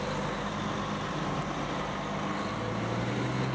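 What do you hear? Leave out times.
Diesel engines of truck tractor units, a DAF XF and Volvo FHs, running as the trucks pull away slowly one after another, their engine notes rising several times as they move off.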